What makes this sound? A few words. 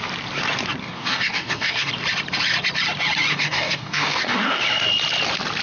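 fish splashing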